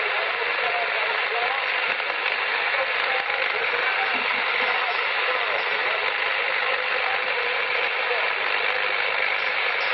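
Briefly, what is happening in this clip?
CB radio receiver hiss from the set's speaker while tuned to channel 27, with faint, distant voices buried in the noise.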